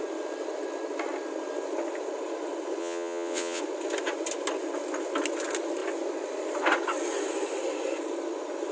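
JCB 3DX backhoe loader running steadily while it loads soil into a tractor trolley. From about three and a half seconds in, scattered clicks and knocks sound as the bucket works and the earth drops.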